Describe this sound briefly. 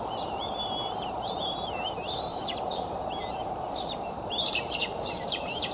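Bald eagle eaglets' high, thin peeping and chittering calls, repeated all through.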